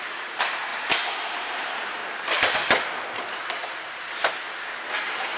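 Ice hockey play: sharp cracks and knocks of sticks and puck striking each other and the boards, several in quick succession about two and a half seconds in, over the steady scraping hiss of skates and rink noise.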